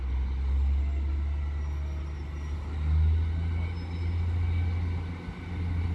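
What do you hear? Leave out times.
Class 153 diesel multiple unit approaching with its engine running.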